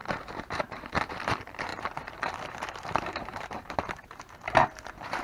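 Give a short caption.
Plastic mailer bag crinkling and rustling in the hands as the package is handled and turned over.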